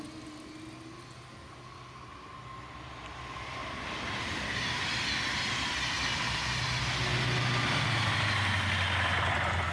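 A train passing by: a low rumble and rushing rail noise that build over several seconds, are loudest about two-thirds of the way through, then fade away.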